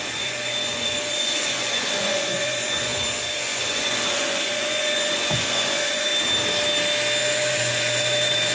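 A small corded bagless stick vacuum cleaner running steadily, a constant whine over the rush of its motor and airflow.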